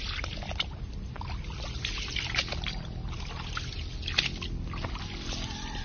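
Light water sounds and small splashes in shallow, weedy swamp water, with scattered small clicks and a faint whistling call near the end.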